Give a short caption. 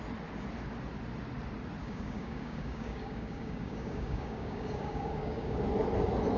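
Steady low rumble of urban background noise.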